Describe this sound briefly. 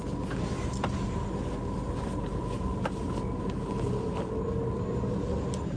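Inside a Sydney double-deck train carriage: a steady low rumble and hum.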